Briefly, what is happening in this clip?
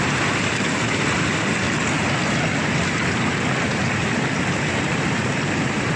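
Debris flow of mud and stones moving down a valley channel, making a steady rushing noise of churning water and sliding rock.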